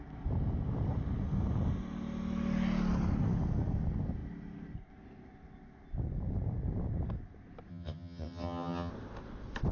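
Road traffic passing close by: one vehicle swells to its loudest about two and a half seconds in with a steady engine hum, then fades, and more vehicle noise rises and falls later.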